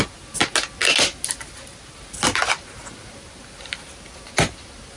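Tarot cards being handled and laid down on a table: a few faint, scattered clicks and taps of card stock, with a sharper click near the end.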